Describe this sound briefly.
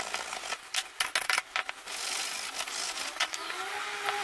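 Hand scrubbing of a copper jewelry box's ornate metal fittings: scratchy brushing and rubbing, broken by many sharp clicks and taps as the metal pieces are handled and set down.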